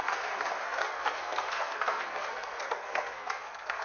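Congregation applauding: many hands clapping in a steady round that begins to die away near the end.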